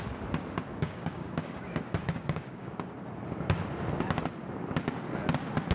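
Aerial firework shells bursting one after another, several sharp bangs a second over a continuous din of reports.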